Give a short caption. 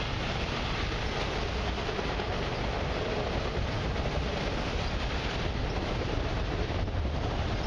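Enclosed autorack cars of a long freight train rolling past below, a steady, even noise of steel wheels on rail.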